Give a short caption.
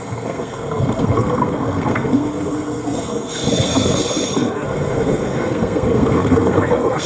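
Scuba regulator breathing underwater.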